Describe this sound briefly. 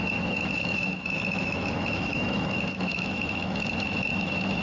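Metal lathe turning a steel shaft that has been built up with weld beads: the cutting tool gives a steady high-pitched squeal over the machine's lower hum.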